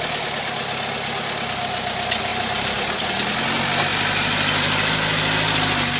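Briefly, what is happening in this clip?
1989 Mitsubishi Pajero 4x4's engine running while the truck is bogged in deep mud, the revs rising and falling several times. A few sharp knocks are heard along the way.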